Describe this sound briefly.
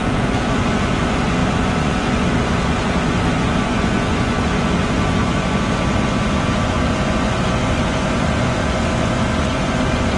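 John Deere 9520RX tracked tractor's diesel engine running steadily, a constant drone with no change in pitch or level.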